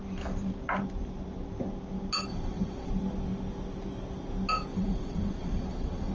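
Hands laying sliced sucuk on cheese-topped pide dough: a couple of soft clicks, then two sharp ringing clinks about two and four and a half seconds in, over a steady low hum.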